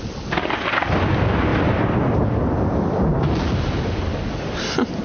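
Thunder rumbling, swelling about half a second in and fading away near the end.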